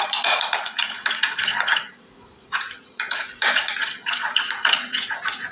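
Metal utensil stirring briskly in a small glass bowl, clinking against the glass in rapid taps, with a short break a little past one and a half seconds in: an oil-and-vinegar dressing being whisked together.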